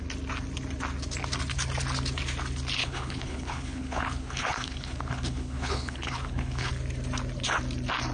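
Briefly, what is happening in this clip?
Footsteps crunching on a gravel path strewn with dry leaves, with dogs moving about close by, over a steady low hum.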